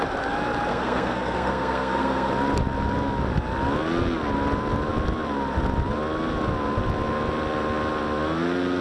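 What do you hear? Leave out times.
Brushless electric motor and propeller of a Ranger EX RC model plane running with a steady whine.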